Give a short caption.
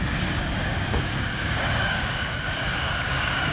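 Boeing 767 freighter's twin jet engines running as it lands and rolls out down the runway: a broad rumble with a high whine that slowly falls in pitch.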